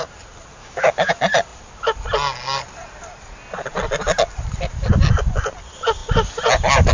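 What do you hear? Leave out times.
A flock of domestic geese honking in repeated bouts, several birds calling over one another.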